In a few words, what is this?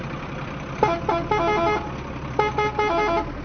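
truck horn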